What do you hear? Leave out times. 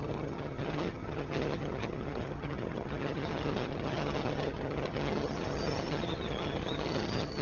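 Heavy wind buffeting on a helmet-mounted microphone that has lost its foam windscreen, while riding a motorcycle at speed.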